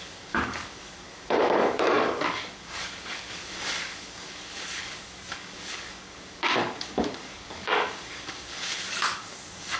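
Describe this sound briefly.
Metal parts of a RockShox Boxxer downhill fork knocked and set down on a workbench.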